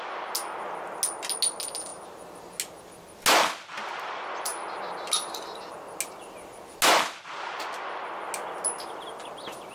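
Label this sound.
gunshot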